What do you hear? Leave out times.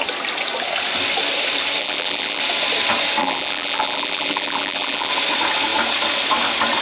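Kitchen faucet running steadily into a stainless steel sink, the water draining away down the drain.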